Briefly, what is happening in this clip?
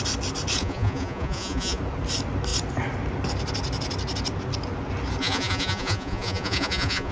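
Medium-grit sanding stick rubbing over a small plastic model part in short, light, irregular strokes: a soft dry scratching.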